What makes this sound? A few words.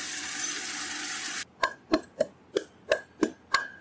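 drilling machine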